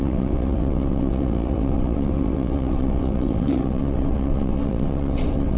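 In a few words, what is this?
bus engine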